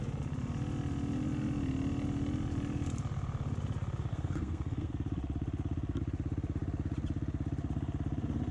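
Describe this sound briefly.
Off-road motorcycle engines running at low revs.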